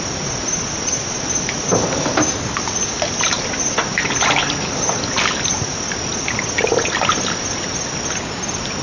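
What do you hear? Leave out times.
Steady high-pitched insect chorus, a continuous trill, with scattered small splashes and drips from the water.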